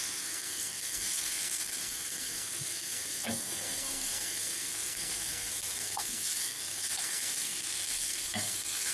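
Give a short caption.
Steak sizzling and crackling on a hot grill grate over charcoal, pressed down under old charcoal irons, with a few sharp clicks.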